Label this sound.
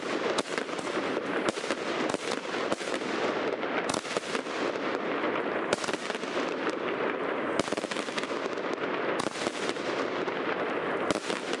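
fireworks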